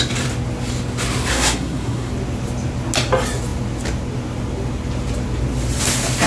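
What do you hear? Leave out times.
Single-bevel fish knife scraping along flounder skin on a plastic cutting board as the fillet is skinned.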